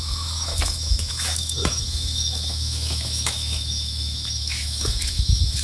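Steady high chirring of night insects, with scattered small clicks and knocks and a low steady hum underneath.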